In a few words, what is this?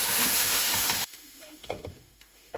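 whisking eggs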